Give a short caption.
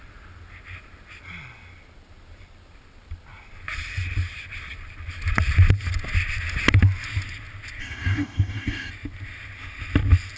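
Snow hissing and swishing as a rider slides through deep powder, over low wind rumble on the microphone.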